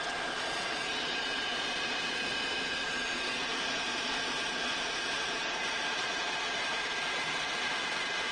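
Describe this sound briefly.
A 1,500-watt Mastercraft heat gun running steadily, its fan blowing a constant rush of hot air with a steady high whine.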